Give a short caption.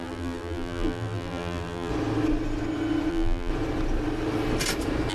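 Branson compact tractor's diesel engine running steadily while its front-loader grapple handles an oak root ball, with a few sharp knocks along the way.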